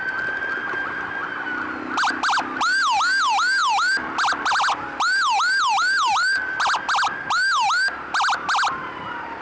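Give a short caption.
Emergency sirens in traffic.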